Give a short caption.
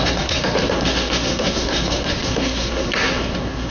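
Screwdriver driving screws back into the metal housing of a Genteq X13 ECM blower motor, with scattered metallic clicks, scrapes and a few louder knocks as the motor is handled.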